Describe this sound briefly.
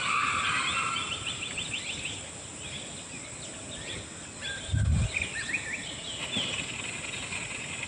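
Forest ambience.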